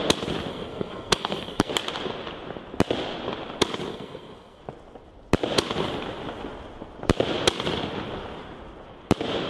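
Consumer firework battery firing shot after shot: about ten sharp bangs at uneven gaps of half a second to two seconds, each followed by a fading hiss.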